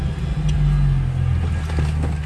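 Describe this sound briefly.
Audi A6 C5 engine being started: a short cranking sound.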